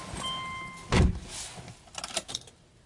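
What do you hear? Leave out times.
Subaru Legacy B4's warning chime beeping steadily while the driver's door stands open with the key in the ignition.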